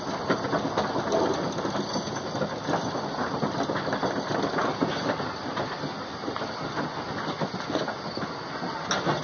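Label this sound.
sawmill carriage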